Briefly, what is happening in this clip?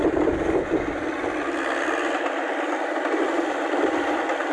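Massey Ferguson tractor's diesel engine running under load with the clanking rattle of its steel half-tracks and tiller working through paddy mud.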